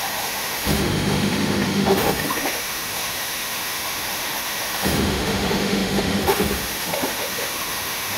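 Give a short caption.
Neff S54E53X1EU dishwasher running.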